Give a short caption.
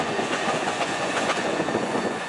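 Freight cars' steel wheels rolling past on the rails.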